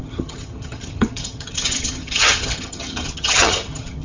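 Sealed foil trading-card packs being handled and picked up: soft crinkling, a faint click about a second in, and two short, louder rustles near the middle and near the end.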